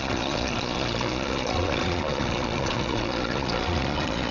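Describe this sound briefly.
Whirlpool refrigerator's door water dispenser running steadily, water streaming into a large container. The water is being drawn off to flush cleaning vinegar out of the filter, storage tank and water lines.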